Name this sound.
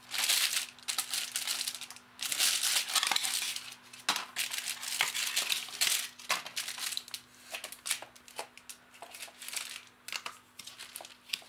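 plastic bag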